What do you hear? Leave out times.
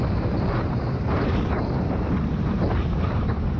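Wind buffeting the microphone of a TVS Ntorq scooter rider at about 60 km/h, a loud steady low rush with gusty flutter, over the drone of the scooter and tyres on the road.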